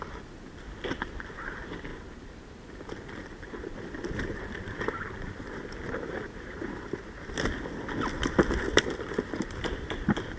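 Dry scrub rustling and twigs snapping as a person pushes through the brush on foot, with a cluster of sharper snaps a little past the middle.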